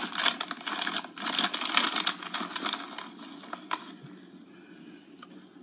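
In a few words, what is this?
chip bag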